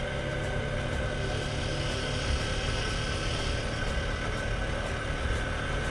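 Honda Foreman 500 ATV's single-cylinder engine running steadily as the quad rides along a dirt track. A few short low thumps near the end.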